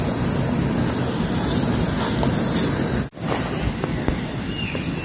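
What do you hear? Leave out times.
Insects trilling: a steady high-pitched buzz without pause over faint low background noise.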